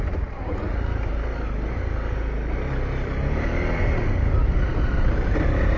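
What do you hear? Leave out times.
Honda CRF250L single-cylinder engine running while riding, with wind rumble on the microphone.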